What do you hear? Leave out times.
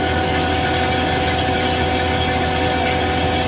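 Fieldpiece VP85 vacuum pump running steadily with a constant hum and whine, pulling a deep vacuum (about 740 microns) on an R22 air-conditioning system during evacuation.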